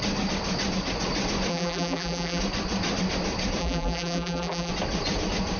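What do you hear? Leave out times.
Steam locomotive Spreewald running along the track, heard up close at the front: a fast, even beat of the running locomotive over a steady hum.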